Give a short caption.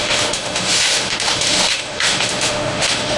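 Small plastic piping bag of icing being squeezed and handled, with scattered soft crinkles and clicks over a steady low hum.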